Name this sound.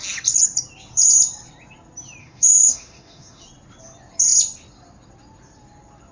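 parrot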